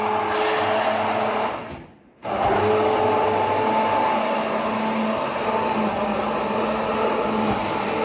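Inalsa Robot Inox 1000W hand blender running in a beaker, its blades churning mango, milk and sugar into a shake. The motor cuts out briefly between one and a half and two and a half seconds in, then starts again suddenly and runs steadily until it fades out just before the end.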